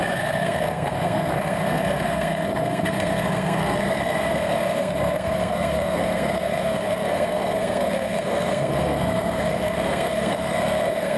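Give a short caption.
Onboard sound of a quarter midget race car's single-cylinder Honda engine running at steady racing speed, its pitch wavering slightly up and down as it laps the oval.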